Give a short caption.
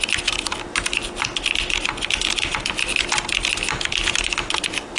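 Continuous fast typing on a Geonworks Frog mechanical keyboard with vintage 1990 Cherry MX Black linear switches, their stems lubed with Krytox 205g0, mounted in an aluminum plate with no foam or dampening: a steady stream of keystrokes bottoming out.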